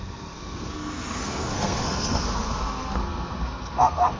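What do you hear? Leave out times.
Street traffic noise swelling and fading as a vehicle passes.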